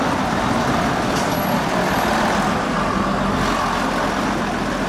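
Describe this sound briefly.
Street traffic with the diesel engines of vintage London buses running. In the first part one bus engine's note rises slowly as a red Routemaster double-decker drives up the street.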